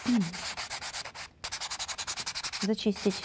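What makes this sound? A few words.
sandpaper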